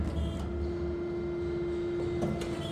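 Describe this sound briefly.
C-channel roll forming machine running with its hydraulic punching unit.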